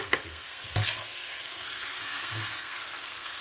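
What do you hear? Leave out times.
A metal slotted spoon clinking and scraping against a frying pan and plate in a handful of sharp, irregular knocks, over the steady sizzle of a meat-and-vegetable sauce that keeps sizzling after the burner is switched off.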